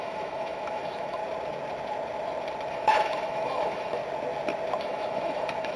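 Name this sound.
baseball bat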